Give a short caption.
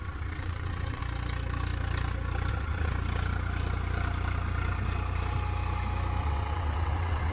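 Diesel tractor engine running steadily with a deep hum, heard from on board the tractor.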